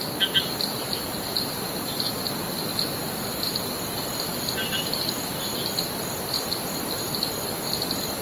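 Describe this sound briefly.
Tropical insects calling in a steady, high, pulsing trill over a continuous even hiss of rushing river water.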